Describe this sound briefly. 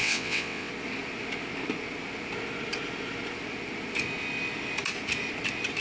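Epson PP-100II disc publisher's internal disc-handling mechanism at work.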